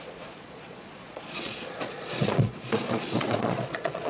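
Handling noise: a run of irregular clicks, taps and rubbing that starts about one and a half seconds in, with the loudest knock about halfway through.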